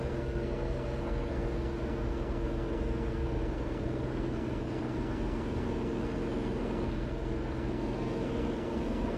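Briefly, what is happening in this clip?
A 1986 Chevy Suburban's 454 big-block V8, running through 3-inch dual exhaust and heard from inside the cab, pulling under acceleration.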